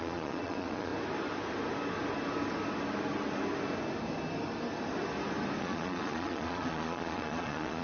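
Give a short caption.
Steady, even rushing hum, like a fan or air-conditioning unit running, with no distinct events.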